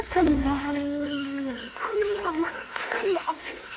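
A voice holds one steady drawn-out note for about a second and a half, then wavers up and down in short voice-like sounds, with faint high chirps behind.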